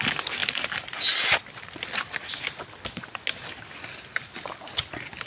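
A person eating raw tamilok (shipworm) with rice by hand. There is a short, loud, hissing suck about half a second in, then faint wet chewing and lip-smacking clicks.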